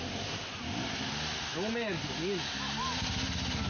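Enduro motorcycle engines running as riders struggle up a rocky creek gully, with a person giving a few short shouts about two seconds in. An engine revs up louder near the end.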